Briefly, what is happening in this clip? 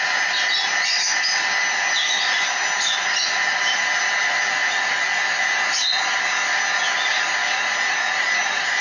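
Handheld electric heat gun running steadily, its fan whirring with a constant hum as it blows hot air to dry fresh paint. Short high bird chirps sound now and then over it.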